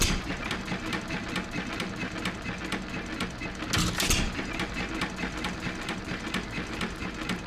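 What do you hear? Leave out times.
United 2.5 HP hit-and-miss engine running very slowly.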